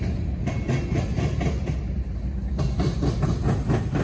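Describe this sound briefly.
Freight train passing close by: loaded tank cars clatter over rail joints, wheels clicking in quick rhythm.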